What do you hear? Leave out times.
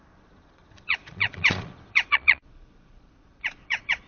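Western jackdaws calling.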